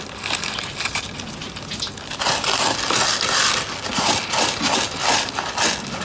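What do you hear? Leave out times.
Hedgehogs shuffling and scratching through granular bedding and litter.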